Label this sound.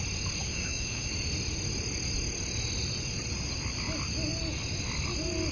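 frogs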